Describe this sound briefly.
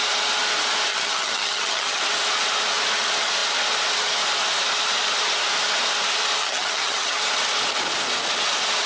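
ER470 combine harvester running steadily as it cuts and threshes lodged rice: engine and machinery noise with a steady whine over it.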